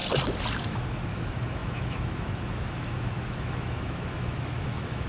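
A small river fish dropped back into the water with a brief splash. Afterwards a steady outdoor hush, with short high chirps scattered through it.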